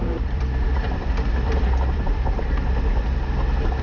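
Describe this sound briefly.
Case IH Puma CVX tractor running steadily under heavy low rumble and noise.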